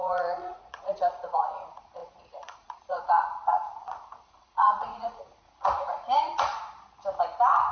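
A woman talking, with a few sharp plastic clicks as a baby walker's toy steering wheel is handled and fitted back onto the walker tray.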